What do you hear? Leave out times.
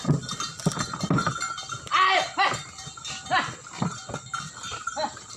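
Irregular clanking of the bell on a draught cow pulling a heavily loaded wooden cart, mixed with knocks from the cart as it jolts over a rutted mud track.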